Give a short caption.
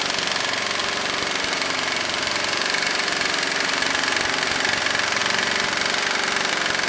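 Impact wrench hammering continuously through a 3.55 lb weighted socket built from stacked thick washers, driving the test bolt of a torque rig.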